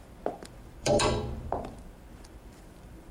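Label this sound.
footsteps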